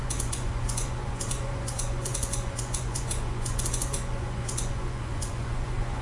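Computer keyboard keystrokes and mouse clicks, irregular and a few a second, over a low steady hum.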